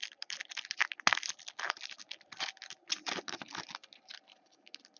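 Foil wrapper of an Upper Deck Ice hockey card pack being torn open and crinkled by hand, with the cards flicked and slid against each other. Dense, rapid crinkling and clicking, with a sharp crack about a second in, thinning out near the end.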